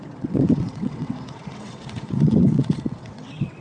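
A motorised bicycle being wheeled up onto the footpath, making irregular bumping and rattling sounds, loudest about two and a half seconds in.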